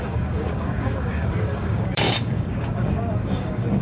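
Background chatter of people talking, over a steady low rumble, with one short, sharp noise burst a little over two seconds in that is the loudest moment.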